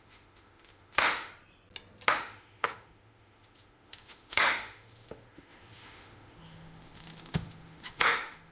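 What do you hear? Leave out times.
Chef's knife cutting broccoli and mushrooms on a bamboo cutting board.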